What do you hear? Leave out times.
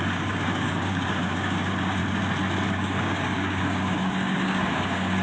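Kubota DC-70 rice combine harvester's diesel engine running steadily under load as it cuts and threshes rice, a loud even hum with the dense whir of the machinery.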